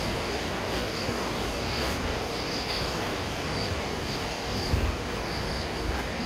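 Outdoor ambience: a steady hiss with short, high chirps repeating irregularly, a few times a second, and a couple of soft low bumps near the end.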